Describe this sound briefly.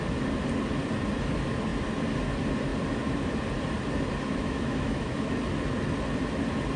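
Freightliner cab HVAC blower motor running steadily, air rushing through the ducts, as the HVAC control cycles it through its reset self-test.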